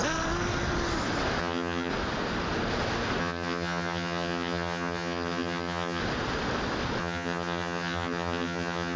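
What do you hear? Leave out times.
Steady rush of wind over the onboard camera's microphone on a Bixler 2 foam RC plane in flight, with the hum of its brushless pusher motor and 8x5 propeller underneath.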